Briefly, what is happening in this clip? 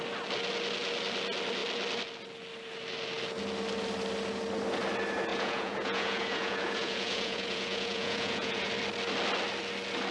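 Film action soundtrack: heavy, continuous gunfire from rifles, pistols and a machine gun, over a steady droning tone held nearly throughout.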